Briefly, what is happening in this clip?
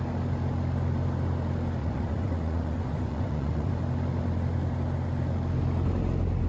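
GE box fan running on high with its repaired motor.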